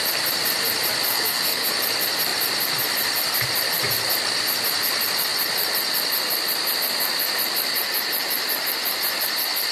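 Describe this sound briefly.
Steady insect chorus: a continuous high buzzing drone with a fast, even pulsing shimmer on top.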